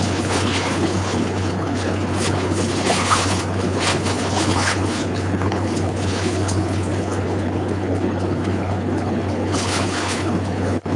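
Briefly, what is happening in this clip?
Nylon shell fabric of a down jacket rustling and swishing as hands press, smooth and lift it.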